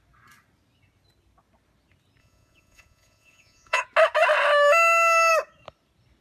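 Rooster crowing once about three and a half seconds in: a ragged start, then a long held final note.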